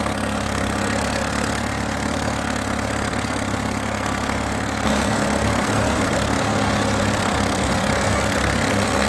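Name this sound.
tractor engine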